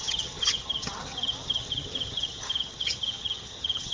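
A cricket chirping steadily in short double pulses, about three to four chirps a second, with a few sharp clicks among them.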